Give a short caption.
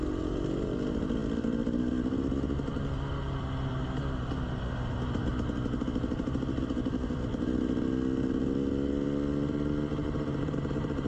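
Dirt bike engine running at low trail speed, its pitch rising and falling as the throttle is rolled on and off.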